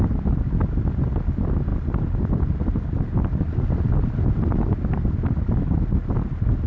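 Dense low rumbling noise with frequent short crackles, steady throughout.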